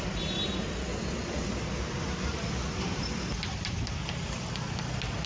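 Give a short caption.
Steady roadside traffic rumble.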